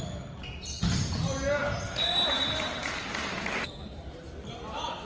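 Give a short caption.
Indoor volleyball play in a large gym.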